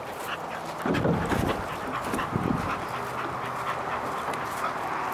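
Border collie panting as it runs and climbs over an agility A-frame, with a few louder sounds between about a half and two and a half seconds in.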